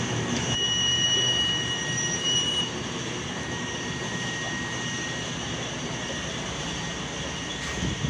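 Steady whooshing fan noise of a commercial convection oven running, with a thin, steady high tone lasting about two seconds, starting about a second in.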